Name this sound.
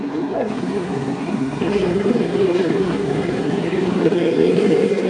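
drilling rig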